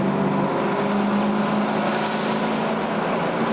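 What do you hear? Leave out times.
Mustang GT's V8 exhaust through aftermarket Boomtubes, a steady engine drone at an even cruise inside a road tunnel, heard from the driver's seat.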